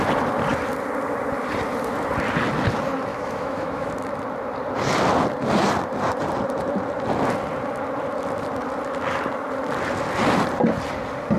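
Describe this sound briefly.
A mass of honey bees (Apis mellifera) buzzing in a steady hum around an opened hive.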